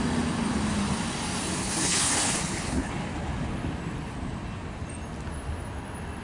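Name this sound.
bus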